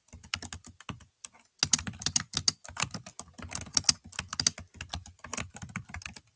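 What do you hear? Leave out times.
Fast typing on a computer keyboard.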